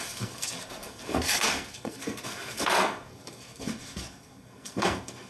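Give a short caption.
Knocks, bumps and scraping as a bathtub is lifted and manoeuvred by hand.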